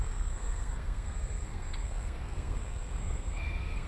美崙溪, Hualien City - Next to River
Next to River, Environmental sounds
Binaural recordings
Zoom H4n+ Soundman OKM II
Hualian City, Hualien County, Taiwan, February 2014